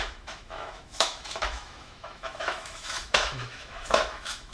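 Irregular crackling, rustling and tapping of a model kit's cardboard and plastic packaging being handled and opened by hand.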